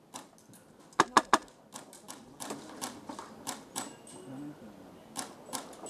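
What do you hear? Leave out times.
Irregular sharp clicks and cracks of airsoft play.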